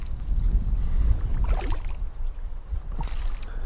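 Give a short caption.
Water splashing and sloshing as a hooked cutthroat trout thrashes at the surface and is scooped into a landing net.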